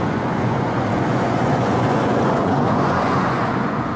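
Street traffic noise, a steady rush of passing cars that swells a little around the middle and then eases off.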